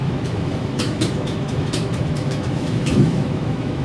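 Typing on a laptop keyboard: a quick, irregular run of key clicks in the middle, over a steady low hum.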